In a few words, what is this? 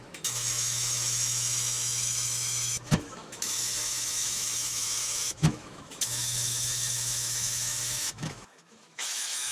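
TIG welder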